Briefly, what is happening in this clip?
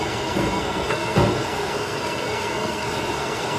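Hair dryer running steadily, a constant rush of air with a motor whine, blowing on a chinchilla's wet fur.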